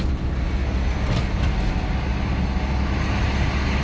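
Steady low engine and road drone inside a moving vehicle's cabin, with a couple of short knocks, one at the start and one about one and a half seconds in.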